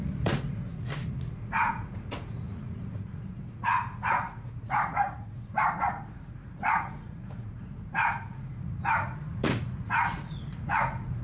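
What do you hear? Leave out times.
A dog barking over and over, often in quick runs of two or three, with a few sharp chops of a machete hacking into coconut husks.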